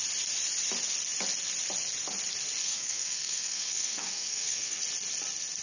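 Sitaw (yardlong beans) sizzling as they stir-fry in a nonstick frying pan, with a steady hiss. A wooden spatula stirs them, knocking against the pan several times.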